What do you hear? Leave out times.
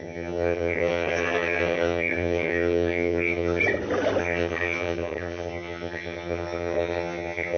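Many small birds chirping in quick, repeated short notes.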